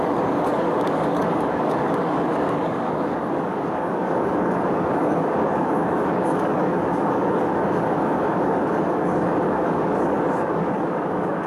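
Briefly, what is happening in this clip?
Steady cabin noise inside an Airbus A319 in flight: an even rush of airflow and engine drone, with a few faint steady hums.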